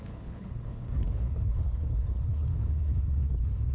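Low, steady rumble of a bicycle riding along a paved path, with wind buffeting the microphone and tyres rolling on the concrete. It grows louder about a second in.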